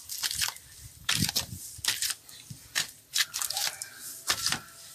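Irregular sharp clicks and knocks, about a dozen, from a man climbing up with a phone in hand.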